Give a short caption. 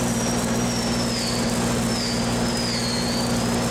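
Steady low drone of engines under the hiss and crackle of shielded metal arc (stick) welding on a steel pipe joint.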